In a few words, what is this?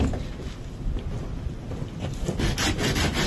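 hand saw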